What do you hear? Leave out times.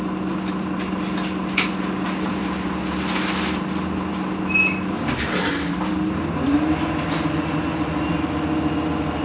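Irisbus Citelis Line city bus idling at a stop: a steady engine hum whose pitch shifts a few times.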